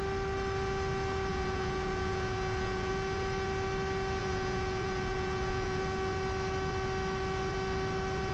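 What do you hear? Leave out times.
A steady electric hum at one unchanging pitch with a stack of evenly spaced overtones, over a faint low rumble of noise.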